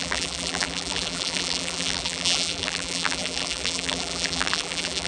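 Steady rush of splashing water, dense with small spatters.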